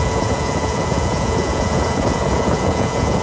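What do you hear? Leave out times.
Helicopter cabin noise in flight: a steady drone of engine and rotor, with high whining tones held throughout.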